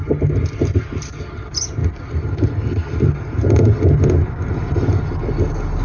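Low, uneven rumble with rustling and scattered light clicks, louder about four seconds in: an adult bald eagle shifting about in the nest right beside the nest camera's microphone.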